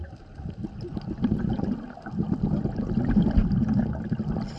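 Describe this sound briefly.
Scuba diver breathing underwater through a regulator: a short hiss on each inhalation.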